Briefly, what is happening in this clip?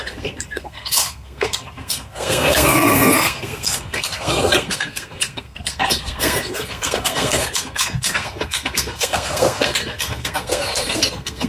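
Close-up eating sounds: slurping flat rice noodles and chewing, with many small clicks and rustles from chopsticks and spoons.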